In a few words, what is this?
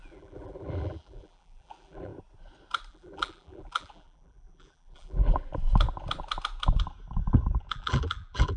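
airsoft gun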